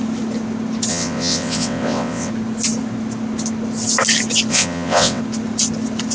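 Gloved hands handling a trading card and sliding it into a rigid plastic top loader: scattered rustles and small plastic clicks, the sharpest about four and five seconds in, over a steady low hum.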